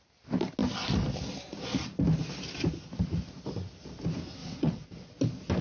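Handling noise from the phone that is filming: an irregular run of bumps and thuds, with clothing rubbing over the microphone as it is picked up and moved.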